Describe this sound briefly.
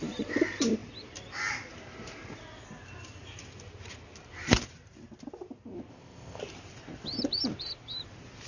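Domestic pigeons cooing repeatedly.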